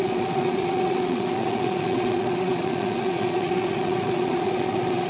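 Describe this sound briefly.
Diamond wire saw running steadily as its wire cuts through reinforced concrete.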